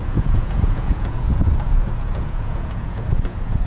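Outdoor road traffic and street noise: a steady low rumble that surges unevenly.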